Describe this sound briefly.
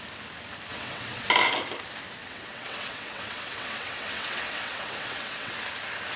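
Kway teow noodles and shredded cabbage sizzling in a nonstick wok as they are stir-fried with a silicone spatula.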